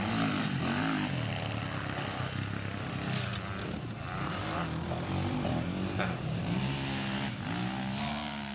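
Sidecar motocross outfits' engines revving hard under load on a steep dirt climb, the pitch rising and falling again and again.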